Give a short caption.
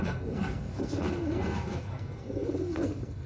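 Domestic pigeons cooing over and over, several birds overlapping.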